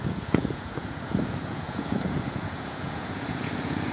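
Motorcycle engines: one fading off after passing, and another approaching and growing steadily louder near the end.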